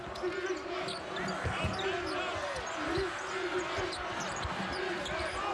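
A basketball being dribbled on a hardwood court, with sneakers squeaking as players move during live play. A steady arena crowd hum runs underneath.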